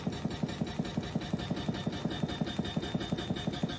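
Excavator-mounted hydraulic breaker hammering rock, its chisel driven in a rapid, even run of blows, several a second, over the excavator's running engine.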